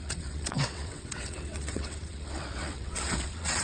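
Bare hands scraping and digging in loose soil, with scattered small crackles and snaps of dry twigs and leaves.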